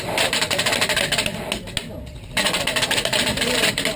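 Rapid airsoft fire: dense runs of fast clicking and ticking, broken by a half-second lull about two seconds in.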